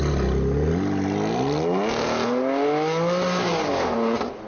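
Tuned BMW M4 coupe's twin-turbo straight-six accelerating away hard, the engine note climbing steadily in pitch, then dropping at an upshift about three and a half seconds in before climbing again and fading.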